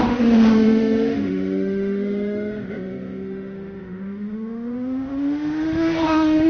Jacksons Ln, Scarborough, UK - olivers mount road racing 2021 ...
bob smith spring cup ... classic superbikes practice ... luhd pm-01 mics to zoom h5 ...